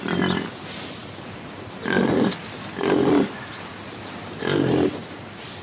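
Five short, loud animal calls, each lasting about half a second and coming one to two seconds apart.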